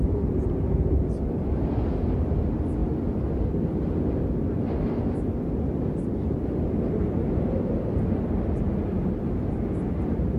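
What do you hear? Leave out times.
A steady low rumbling noise with slow swells, and faint scattered ticks in the high end.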